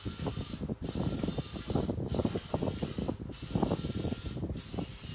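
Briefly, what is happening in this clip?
Small geared motor of a goggle-mounted antenna tracker's turntable, whirring and clicking in quick, irregular bursts as it swings the antennas to follow the drone.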